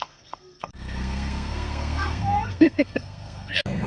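A vehicle engine idling, a low steady hum that starts suddenly about a second in after a quiet start with a few faint clicks. Brief snatches of voices come in near the end.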